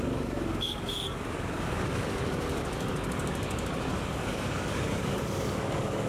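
Steady road-traffic rumble of passing vehicles, with two short high-pitched notes about a second in.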